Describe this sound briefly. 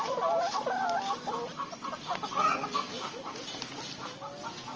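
A flock of brown laying hens and a white hen clucking at close range, in repeated short calls with a few louder runs of calls.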